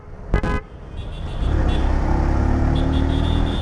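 A vehicle horn gives two short toots, about half a second apart. Then the Benelli motorcycle's engine and wind noise build into a loud, steady drone whose pitch rises slightly as the bike accelerates.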